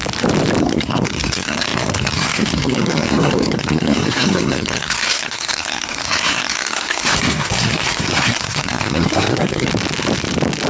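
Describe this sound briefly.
Rain falling onto the standing water of a flooded street, a steady hiss.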